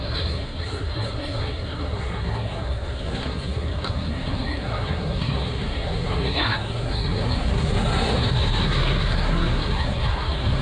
Juguang Rd., Jincheng Township - Walking in the Street
Walking in the Street, Traffic Sound